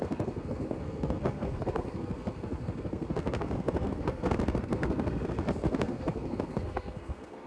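Air thrown by the spinning blades of a Casablanca Halogen Star ceiling fan buffeting the microphone held close beneath it: a loud, continuous rumbling wind noise with crackles, easing a little near the end.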